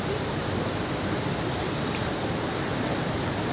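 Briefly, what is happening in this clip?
Steady rushing of a fast river running over rapids below a waterfall, an even wash of water noise with no breaks.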